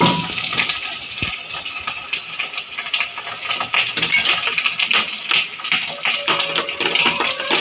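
Raw crab pieces clicking and rattling against each other and the bowl as they are mixed by hand with spice paste and chili powder, in many short irregular taps.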